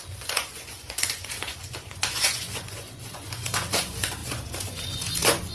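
Plastic packaging, bubble wrap among it, crinkling and crackling as it is pulled open by hand, in many irregular sharp crackles over a low steady hum.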